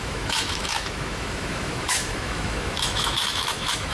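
Go stones clicking against one another in a wooden bowl as a hand picks through them: a few separate clicks, then a quick run of clatter near the end, over a steady hiss.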